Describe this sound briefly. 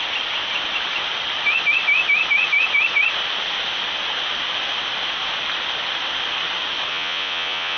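White-breasted nuthatch singing.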